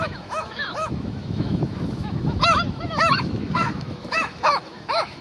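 Small dog barking excitedly, a dozen or more short high yaps coming in quick runs, loudest a little before the middle.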